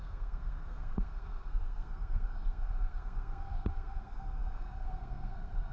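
Small outboard motor of a Craig Cat catamaran running far off on the water, a thin steady whine that drifts slightly lower over the last few seconds, over a low rumble. Two sharp clicks, about a second and a half and three and a half seconds in.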